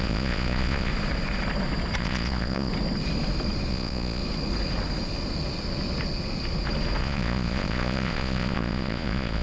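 Steady rumbling wind and road noise from riding over rough off-road ground, with wind buffeting the microphone and tyre rumble.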